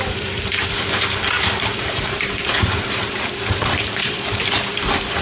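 Eggs frying in a skillet: a steady sizzle broken by frequent sharp pops and crackles of spitting fat.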